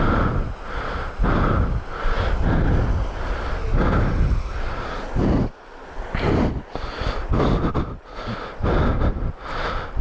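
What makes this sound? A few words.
breathing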